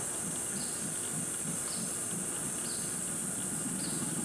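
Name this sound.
howler monkey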